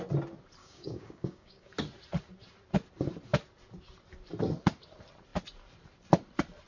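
Irregular sharp clicks and taps of food and cooking utensils being handled, some louder than the rest, while flatbread is turned over a metal charcoal brazier.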